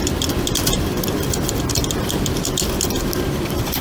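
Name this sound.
dog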